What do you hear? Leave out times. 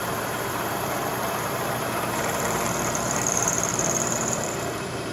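Vertical milling machine running.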